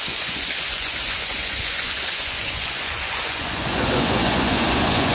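A steady quiet hiss, then about four seconds in the much louder, even rush of a waterfall that the heavy rain has brought out, water pouring down a hillside channel.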